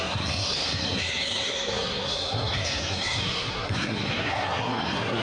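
Basketball being dribbled on a hardwood gym floor, with several dull bounces, short high-pitched sneaker squeaks and voices in the gym.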